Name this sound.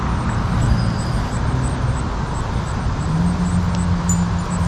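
vehicle engine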